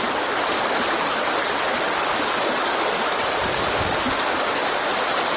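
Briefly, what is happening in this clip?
Shallow river water running steadily over stones, an even rushing and burbling.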